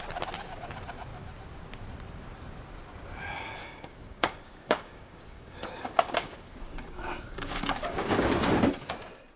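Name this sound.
pigeon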